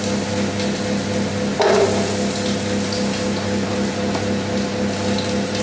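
Sliced onions, shallots and garlic sizzling in hot ghee in a pot, a steady hiss over a low hum, with a single knock about one and a half seconds in.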